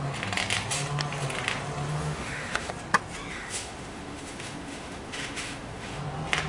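Paper rustling and crinkling as hands fold and crease a strip of coloured craft paper, in short scratchy strokes, with one sharp click about three seconds in.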